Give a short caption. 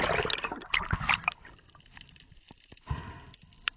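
Underwater sound picked up by a diving camera.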